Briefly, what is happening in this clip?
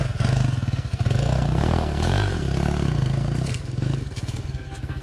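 Enduro motorcycle engine running under throttle as the bike is ridden, revving up and down.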